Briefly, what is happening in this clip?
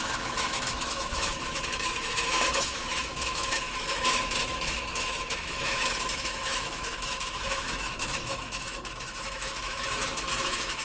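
Charcoal forge fire crackling and spitting sparks under a steady air blast, with the forge blower running at a constant whine.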